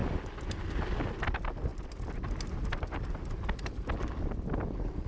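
Wind buffeting the microphone on a 2017 Trek Farley EX 8 fat bike riding a rough downhill dirt trail, with irregular clattering knocks and rattles as the bike bounces over bumps.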